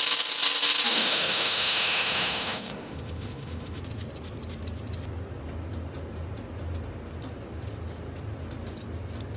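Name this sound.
angle grinder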